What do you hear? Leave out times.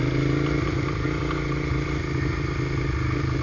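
A 2002 Suzuki SV650's V-twin engine runs steadily as the bike is ridden, its note rising slightly a couple of times.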